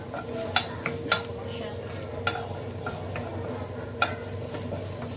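Minced garlic sizzling in a little oil in a nonstick wok while a wooden spatula stirs it, with several sharp knocks of the spatula against the pan. The garlic is frying toward golden brown.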